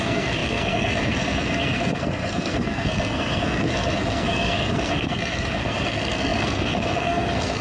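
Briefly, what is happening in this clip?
A river passenger launch's diesel engine running steadily under way, with rushing water and wind noise.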